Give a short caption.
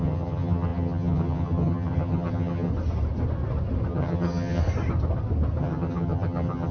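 Metro station escalator running.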